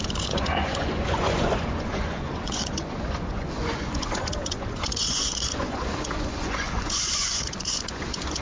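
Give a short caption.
Spinning reel clicking and ratcheting in irregular bursts under the load of a hooked crevalle jack being fought on the line.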